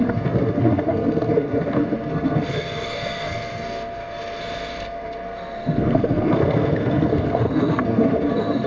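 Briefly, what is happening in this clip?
Scuba diver breathing through a regulator underwater: a short hiss on each inhale.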